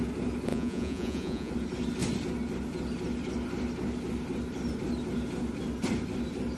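Truck diesel engine idling steadily, a low even hum with a couple of faint short clicks about two and five and a half seconds in.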